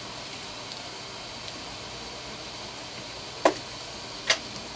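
Scattered handling clicks and knocks from small circuit boards and their wires being fitted by hand, with a quick cluster of clicks about four and a half seconds in, over a faint steady hiss.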